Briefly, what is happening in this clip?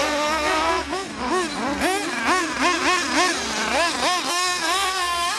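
Several 1/8-scale 4WD RC buggies with .21 two-stroke nitro glow engines racing, their high-pitched engine whines overlapping and rising and falling over and over as the throttles open and close through the corners.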